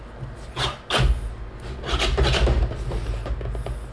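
A cardboard box being slit open with a screwdriver: several short scrapes and rubs against the cardboard, with low knocks from the box being handled on the desk.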